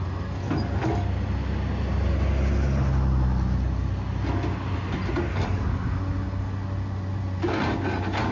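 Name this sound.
excavator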